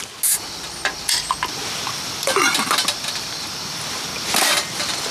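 Scattered clinks and knocks of tableware and utensils at a meal, over a steady background hiss.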